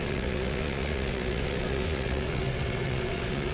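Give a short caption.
Can-Am Maverick X3 side-by-side's turbocharged three-cylinder engine running at a steady cruising speed on pavement, with road and wind noise mixed in.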